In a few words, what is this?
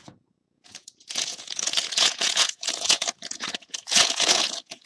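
card pack wrapper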